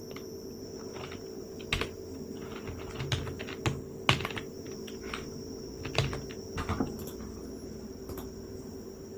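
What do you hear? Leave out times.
Computer keyboard keystrokes, a dozen or so scattered faint clicks with pauses between them, over a faint steady hum.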